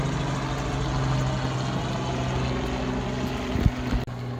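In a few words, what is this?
engine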